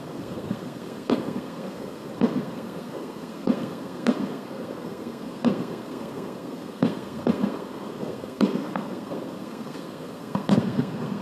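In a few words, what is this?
fireworks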